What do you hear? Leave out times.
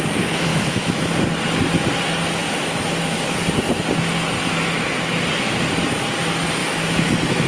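Airliner engines running with a steady rumble and hiss.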